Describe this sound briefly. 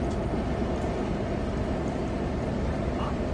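Inside a moving city bus, Hillsbus 9507: the engine and drivetrain hum steadily under road noise, at a constant level with no gear changes or stops.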